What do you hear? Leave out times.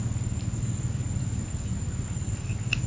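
Insects singing in a steady, high-pitched drone, with a low hum underneath and a few brief, faint chirps.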